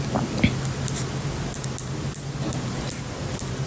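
Scattered light clicks and taps, about ten in four seconds at uneven spacing, over a faint steady low hum.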